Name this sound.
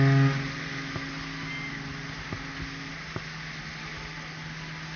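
ship horn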